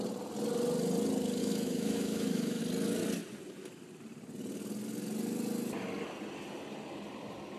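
Bored-out Kawasaki FE290 single-cylinder engine of a gas Club Car golf cart revving hard under load as the cart climbs a grassy slope. The engine note drops sharply about three seconds in, swells again briefly, then settles to a quieter steady run.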